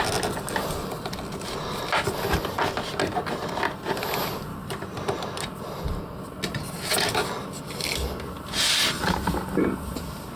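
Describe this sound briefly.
Plastic Cringer action figure being handled and posed on a tabletop: scattered clicks and light knocks as its leg joints are moved and the figure touches the table.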